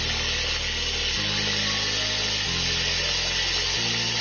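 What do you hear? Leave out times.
Mini portable turbine washing machine running submerged in a bucket, its small motor spinning the impeller so that it churns and splashes the water and clothes with a steady, even noise.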